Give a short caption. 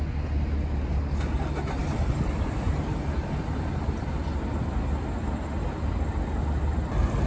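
Diesel engine of Nishi Tokyo Bus's trailer bus, a locomotive-styled tractor unit pulling a passenger trailer, running as it moves off and drives past.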